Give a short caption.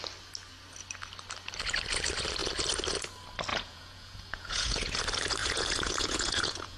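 Close-up ASMR ear-licking mouth sounds: three stretches of wet licking noise with scattered mouth clicks between them, over a faint steady low hum.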